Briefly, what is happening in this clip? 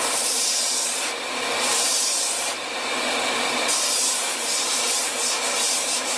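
Belt sander running steadily while a rubber recoil pad and the wooden butt of a rifle stock are pressed against the slack side of the belt.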